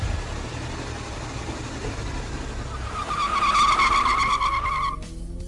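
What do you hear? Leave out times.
A car: after a few clicks.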